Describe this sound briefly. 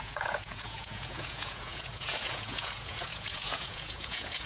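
Monkeys lapping and slurping milk from a plastic plate: a run of short wet clicks and smacks.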